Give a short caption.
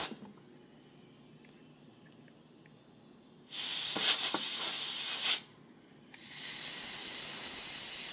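Can of compressed air duster spraying onto an iPhone 5 logic board, blowing rubbing alcohol out from under its shields.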